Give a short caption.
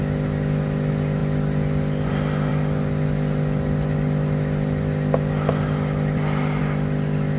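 Steady low hum made of several pitched tones.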